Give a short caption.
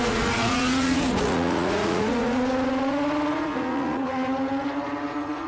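Two Suzuki Hayabusa 1300 inline-four engines held at steady revs on the line.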